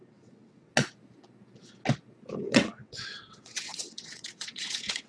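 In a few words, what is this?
card pack wrapper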